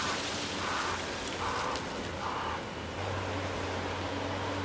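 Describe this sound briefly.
Large diesel mining machines running: a loaded Komatsu haul truck and a Komatsu WA600 wheel loader working, with the engine note shifting up and down.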